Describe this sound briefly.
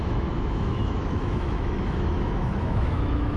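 A motorcycle running at road speed in city traffic, with wind rushing over the microphone: a steady, loud rumble with a flickering low end.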